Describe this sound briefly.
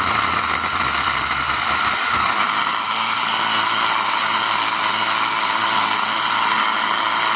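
Craftsman V20 10-inch battery-powered electric chainsaw running under load, its chain cutting into a dense hardwood stump with a steady whine.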